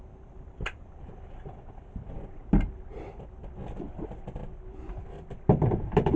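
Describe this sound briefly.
Plywood cupboard doors being handled and pushed shut against a wooden cupboard frame.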